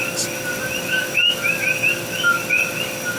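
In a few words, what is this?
frogs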